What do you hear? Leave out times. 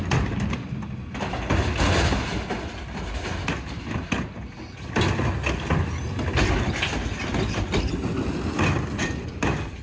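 Recycling carts being tipped into a McNeilus rear loader's hopper, with repeated clattering and banging of loose recyclables over the running Mack LR diesel.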